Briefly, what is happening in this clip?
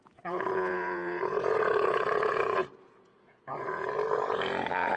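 Dromedary camels calling.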